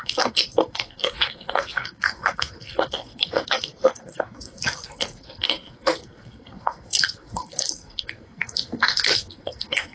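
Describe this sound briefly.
Wet, close-up eating sounds: chewing and biting curried chicken, with sticky squishes from curry-coated fingers working meat and rice. The sounds come in busy clusters of rapid small clicks and smacks, with short quieter gaps between.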